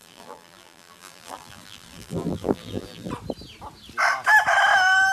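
A rooster crows once near the end, one long call lasting nearly two seconds. Before it, chickens cluck low and chicks peep faintly.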